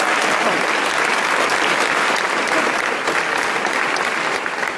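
Large audience applauding, a dense sound of many hands clapping that slowly thins and quietens toward the end.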